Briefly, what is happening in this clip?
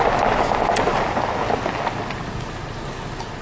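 Black bear tearing and chewing grass and plants.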